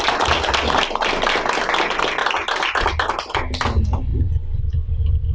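Audience applauding, the clapping thinning out and stopping about four seconds in; a low rumble follows.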